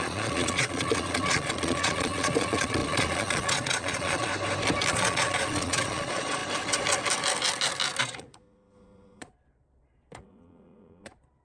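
Topshak WS1 electric garden shredder grinding a thick branch, with loud continuous crunching and cracking. About eight seconds in it cuts off suddenly as the machine jams and stalls on the 5–6 cm branch, well beyond its 40 mm capacity. Only faint short hums and clicks follow.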